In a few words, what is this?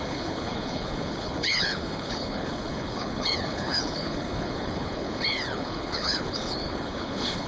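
gull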